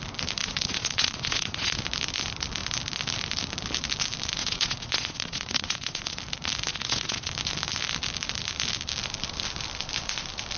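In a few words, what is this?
campfire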